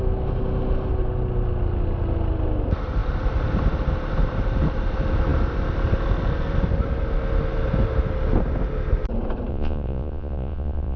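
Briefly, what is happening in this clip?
Motorcycle engine running while riding, with a steady pitched hum and road and wind noise.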